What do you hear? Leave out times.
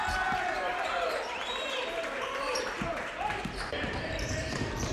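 Live basketball game sound in an echoing gym: a ball bouncing on the hardwood amid players and spectators calling out.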